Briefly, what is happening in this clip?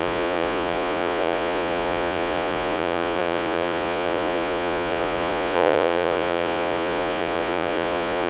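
Steady hiss and hum of background noise with a few faint steady tones, like a fan running.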